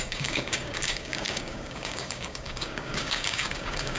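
Playing cards being shuffled and handled on a table: a run of irregular light clicks and flicks, thickest in the first second and a half and again briefly about three and a half seconds in.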